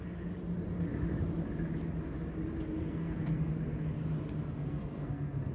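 Steady traffic noise from a busy multi-lane road, an even rumble with a faint continuous low hum running through it.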